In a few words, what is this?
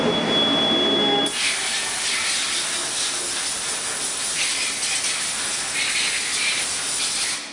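air blow gun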